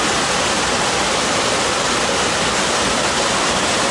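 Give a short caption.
Steady, even rush of water from a waterfall pouring into its basin.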